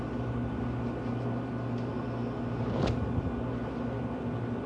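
A steady electrical hum in the room, with a single sharp knock about three seconds in.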